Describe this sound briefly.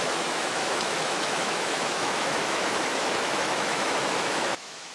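Rushing water of a mountain river tumbling over boulders, a steady loud wash of noise.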